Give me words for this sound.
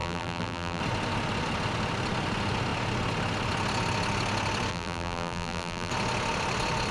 Sound effects > Other mechanisms, engines, machines
Medium duty idle and drive away 9.3
Medium duty medic truck idling then driving away in ambulance bay at OSU University Hospital, Ohio. Also heard in recording is truck doors closing. Recorded by me on zoom h1essential September, 2025